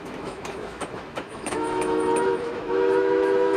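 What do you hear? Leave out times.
Steam locomotive pulling a passenger train away, its exhaust beating quickly and evenly with wheels clicking over rail joints, fading as it recedes.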